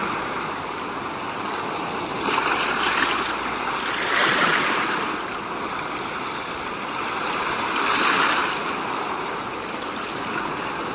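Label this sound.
waves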